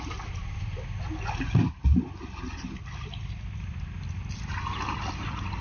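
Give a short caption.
Water splashing and sloshing as a steel bucket on a rope is dipped into a cement water tank and hauled up.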